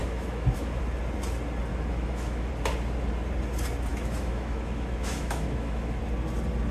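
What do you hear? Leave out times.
Hands scooping wet mortar out of a plastic bucket.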